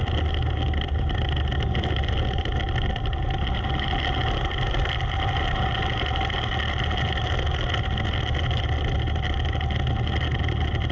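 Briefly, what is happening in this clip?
Race car engine of a Predator 400 class car running hard and steady at racing speed, a loud deep drone that does not let up.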